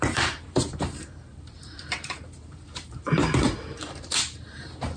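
3D-printed plastic Mickey ear pieces and headband being handled and clicked together: a few sharp clicks and knocks, the loudest about half a second in and another cluster about three and a half seconds in.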